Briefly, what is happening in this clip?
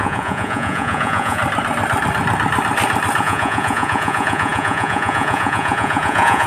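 Two-wheel hand tractor's engine running steadily under load while pulling a plough.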